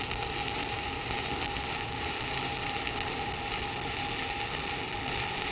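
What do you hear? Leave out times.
Shielded metal arc (stick) welding: a 3/32-inch 7018 electrode burning at 90 amps with a steady, even crackle and sizzle as a cap bead is laid on a fillet weld. A steady tone runs underneath.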